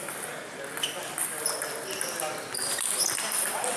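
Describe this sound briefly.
Table tennis ball striking the bats and the table in rallies, a run of short sharp clicks and high pings in a large hall, with voices in the background.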